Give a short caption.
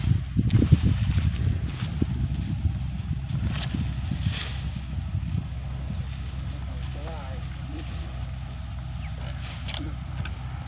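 Tractor diesel engine idling steadily.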